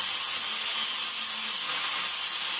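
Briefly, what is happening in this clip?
Handheld electric angle grinder running with its disc against a metal rod, a steady high whine over a harsh grinding hiss.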